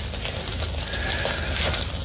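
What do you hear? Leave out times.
Food sizzling over a charcoal fire, with scattered sharp pops and crackles.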